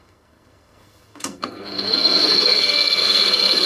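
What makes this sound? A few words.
drill press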